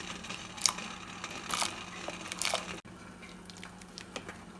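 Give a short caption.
Dried black raisins poured from a bowl into a steel pot of hot spiced water, dropping in with several short splashes and knocks over a steady low hum.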